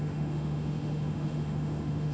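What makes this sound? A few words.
cable connector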